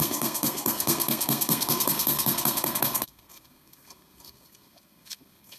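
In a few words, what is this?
model engine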